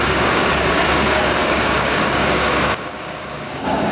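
Steady, loud machine roar that cuts off abruptly about three seconds in, followed by a quieter excavator engine running on a demolition site.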